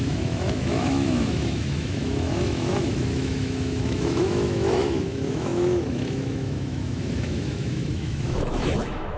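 Engines of several 1000cc grasstrack racing sidecar outfits running close by, the throttles blipped now and then so the pitch rises and falls. The sound fades out just before the end.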